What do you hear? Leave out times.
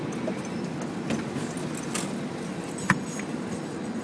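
Car cabin noise while driving slowly along a street: steady engine and tyre rumble.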